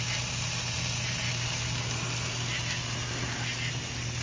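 New York strip steak sizzling on a hot grill grate: a steady, even hiss, with a steady low hum underneath.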